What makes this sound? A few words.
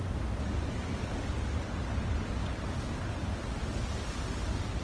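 dam release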